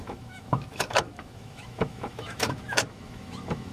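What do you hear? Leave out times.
Gear shift linkage on a 2013 Dodge Dart's manual transmission clicking and clunking as it is worked through the gears.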